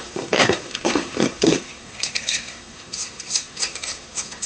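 Small metal clinks and clicks of nuts and tools being worked onto the exhaust studs of a Harley shovelhead cylinder head: a few sharper knocks in the first two seconds, then a run of light, rapid ticks.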